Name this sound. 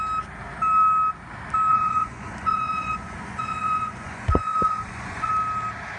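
reversing alarm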